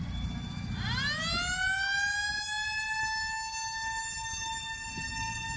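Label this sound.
siren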